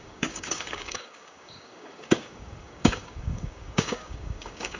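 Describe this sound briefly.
Hatchet chopping dry branches into kindling against a log.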